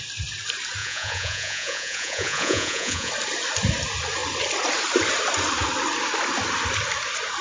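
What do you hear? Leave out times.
Shallow seawater washing and trickling steadily.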